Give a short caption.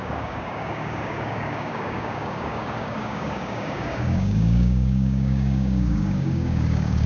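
Porsche 911 GT3 RS naturally aspirated flat-six idling with several sharp throttle blips, each rising quickly and falling back.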